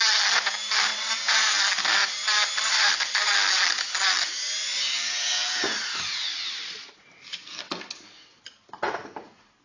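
Handheld electric rotary tool running at high speed with harsh, uneven grinding against metal, then switched off about four seconds in and winding down over about two seconds with a falling whine. A couple of short knocks of metal parts being handled follow.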